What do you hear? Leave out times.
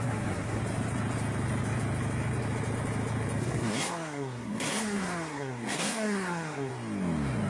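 Suzuki RGV250 VJ22 motorcycle, fitted with a 500cc engine, idling steadily.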